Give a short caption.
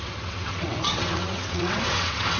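Ground meat and mushrooms sizzling in a hot stainless steel wok with freshly added soy and oyster sauces, stir-fried with a metal spatula.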